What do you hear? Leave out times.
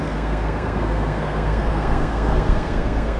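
V/Line VLocity diesel multiple unit running through the station without stopping. Its diesel engines drone steadily beneath the wheel and rail rumble, which grows louder as the train draws level and rushes past.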